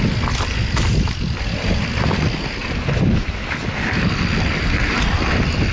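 Wind noise on the microphone and the rumble of a Yeti SB150 mountain bike's tyres on a dirt trail while riding, with several short knocks and clicks from the bike over rough ground.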